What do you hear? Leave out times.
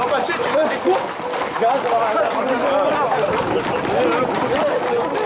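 A crowd of many people shouting and calling out at once over a constant outdoor crowd noise.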